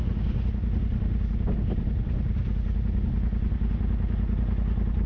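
Side-by-side UTV engine idling, a steady, deep running sound as the machine rolls to a stop on the sand.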